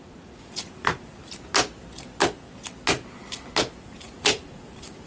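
Hard plastic toploader card holders clacking against each other as a stack of trading cards is flipped through one by one. About seven sharp clicks start about a second in, evenly spaced about two-thirds of a second apart, each often with a fainter tick just before it.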